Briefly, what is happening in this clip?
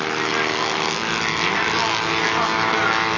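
Crosscar racing engines running on a dirt circuit, revving and rising in pitch as the cars accelerate, with crowd voices mixed in.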